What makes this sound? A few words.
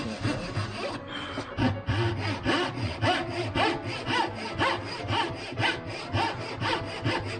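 hand saw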